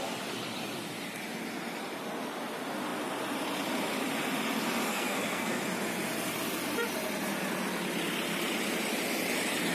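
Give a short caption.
Road traffic on a hillside road.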